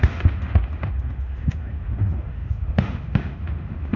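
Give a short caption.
Aerial fireworks shells bursting in an irregular series of sharp bangs.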